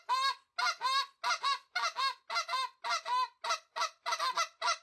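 Goose call blown in a fast, even run of short spit notes, mostly in quick pairs with a clipped start and a brief dip in pitch, imitating the spit note geese make.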